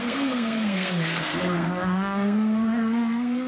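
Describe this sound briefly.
Renault Mégane Maxi rally car's naturally aspirated four-cylinder engine at racing revs, its pitch repeatedly climbing and dropping as the car accelerates, shifts and lifts for bends.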